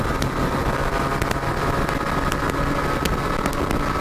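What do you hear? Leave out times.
Motorcycle engine running at steady cruising speed, heard from the rider's seat with wind rush on the microphone.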